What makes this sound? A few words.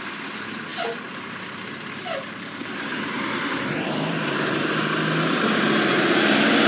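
garbage truck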